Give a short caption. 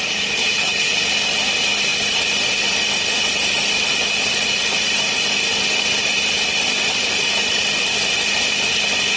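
CNC mill spindle running an Accusize 82-degree indexable carbide countersink as it cuts aluminium under coolant: a steady machining whine over a hiss, with no breaks.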